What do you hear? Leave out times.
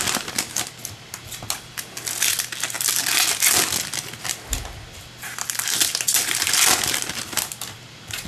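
Foil wrappers of Topps baseball card packs being torn open and crinkled, with the cards handled and stacked.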